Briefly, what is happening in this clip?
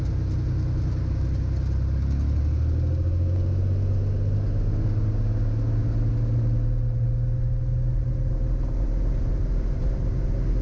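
Cessna 206's six-cylinder piston engine and propeller at takeoff power, heard from inside the cabin.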